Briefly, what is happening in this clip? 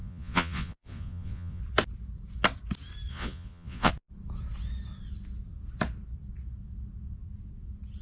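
Outdoor camp ambience: a steady high insect drone over a low rumble.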